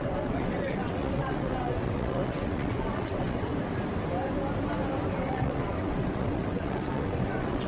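Steady loud noise of a garment factory floor, machinery and air running continuously, with indistinct voices talking in the background.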